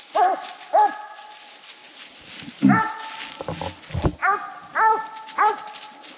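Coonhounds barking treed at a tree: about six short, sharp chop barks, each rising and falling in pitch, spaced irregularly.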